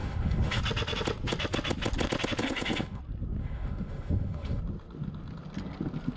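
Airsoft gun firing a rapid full-auto burst of about nine shots a second for roughly two seconds, cutting off sharply about three seconds in.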